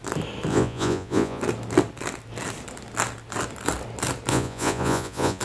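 Spiral rasp tool of a tyre plug repair kit, coated in rubber cement, worked in and out of a puncture in a car tyre's tread. Repeated short scratchy rasps of metal on rubber, about two or three a second and uneven, as the hole is reamed and cemented before the plug goes in.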